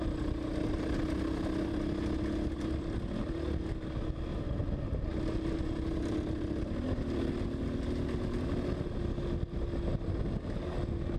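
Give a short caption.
Honda CRF450X's single-cylinder four-stroke engine running at riding speed over a steady low rumble. Its pitch dips and comes back up a few times as the throttle is eased and reopened.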